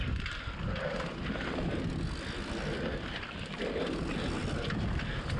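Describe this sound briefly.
Dirt jump bike rolling fast over a packed-dirt pump track, its tyres on the dirt mixed with wind rumbling over the action camera's microphone, and a few sharp knocks as the bike jolts over the bumps and jumps.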